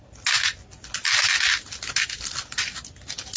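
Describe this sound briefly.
Small plastic bags of acrylic beads being torn open and crinkled, and the beads poured and rattled into a clear plastic organizer box. It comes in about a dozen short bursts, with small clicks of beads in between.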